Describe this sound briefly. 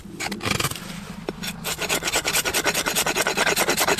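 Wood being scraped and rubbed during bow-drill fire-making work: irregular scraping strokes with sharp knocks.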